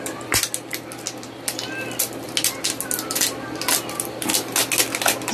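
Fingers handling a small glass bottle of fragrance oil, working at its plastic cap and clear wrapping: a string of quick, irregular clicks and crackles that grows busier in the second half.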